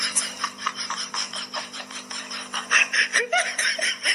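Shiba Inu chewing on a hard plastic object, a fast run of sharp clicks and crunches about five a second. A person laughs over it from about three seconds in.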